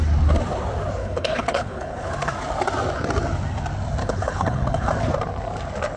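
Skateboard wheels rolling on a smooth concrete bowl: a steady low rumble broken by scattered sharp clicks from the board.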